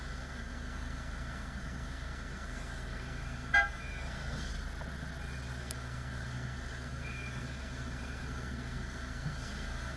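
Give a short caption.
Pushback tug's engine idling at a steady, low drone.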